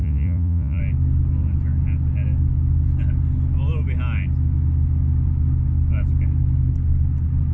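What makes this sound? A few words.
car interior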